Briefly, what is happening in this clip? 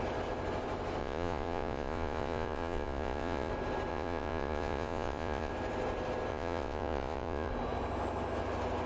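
Large six-cylinder gas engine-generator set of a biomass gasification power plant, running steadily at constant speed, a loud even engine sound with a steady hum.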